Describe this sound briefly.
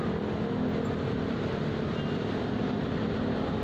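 Steady road traffic noise: motor vehicles running nearby.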